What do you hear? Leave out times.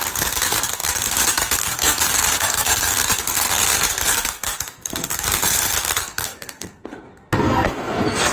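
Ground fountain firework spraying sparks: a dense hiss of rapid crackling pops.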